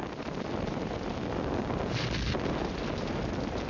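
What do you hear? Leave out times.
Explosions and the rush of burning flames, loud and continuous.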